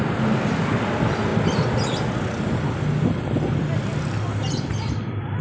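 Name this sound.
engine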